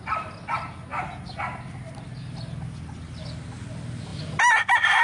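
Gamecock rooster giving a few short clucks, then crowing loudly once about four and a half seconds in, a full cock-a-doodle-doo that wavers at its tail.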